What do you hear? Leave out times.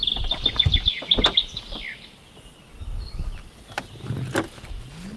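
Opel hatchback door and tailgate clunks and handling knocks.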